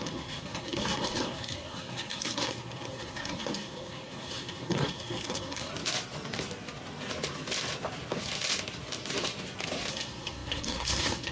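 Dry guajillo chiles being cut open with scissors and pulled apart by hand: irregular crinkling and crackling of the brittle skins as the seeds and veins are stripped out and dropped into a plastic bowl. One sharp knock about five seconds in.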